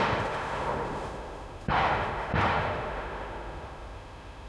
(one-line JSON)
{"title": "aleja Spacerowa, Siemianowice Śląskie, Polska - shooting range", "date": "2019-05-26 11:30:00", "description": "close to the shooting range\n(Sony PCM D50 DPA4060)", "latitude": "50.32", "longitude": "19.03", "altitude": "281", "timezone": "GMT+1"}